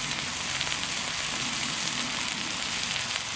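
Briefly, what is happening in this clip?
A marinated mutton leg sizzling as it fries on a hot flat dosa griddle: a steady hiss with many small crackles.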